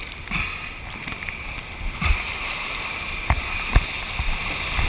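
Choppy sea water lapping and splashing quietly against a GoPro action camera's waterproof housing held at the surface, with three sharp taps on the housing.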